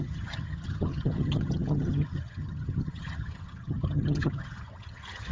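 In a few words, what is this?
wind noise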